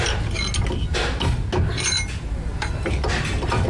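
Irregular metallic clicks and clanks of a large wrench being worked on a truck's wheel-hub parts, one knock ringing briefly about two seconds in, over a low steady rumble.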